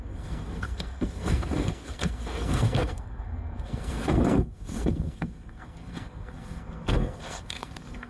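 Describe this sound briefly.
Car doors, trunk lid and trunk floor cover of a 2014 Toyota Camry being opened and shut by hand: several separate thumps and clunks.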